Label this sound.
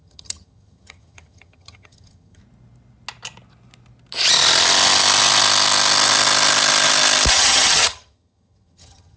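power drill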